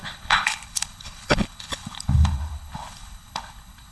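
A plastic squeeze bottle of acrylic paint being opened and squeezed: a sharp click about half a second in as the flip-top cap is worked, then faint crackling handling and a dull low thump about two seconds in as paint is squeezed out.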